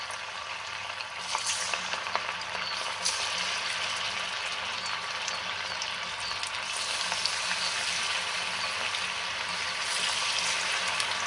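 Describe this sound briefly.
Marinated chicken pieces deep-frying in hot oil in a kadhai.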